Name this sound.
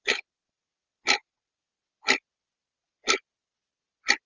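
clock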